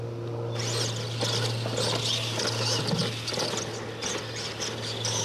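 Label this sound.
RC truck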